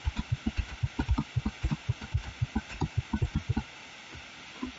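Rapid, irregular clicking and tapping from a computer mouse and keyboard in use, about four or five taps a second, stopping about four seconds in.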